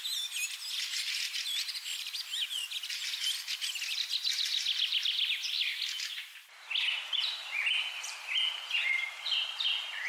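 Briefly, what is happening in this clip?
Many small birds chirping and calling in quick, short notes.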